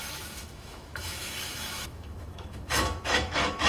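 A head tube facing cutter scrapes the lubricated end face of a bicycle head tube in rasping strokes, about three a second, as its T-handle is turned. The strokes start about three seconds in, after a faint steady hiss.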